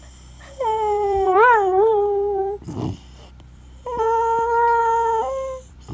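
Terrier whining: two long, high-pitched whines, the first wavering up and down in pitch, the second held steady and stepping up briefly at the end, with a short breathy sound between them. It is whining for attention.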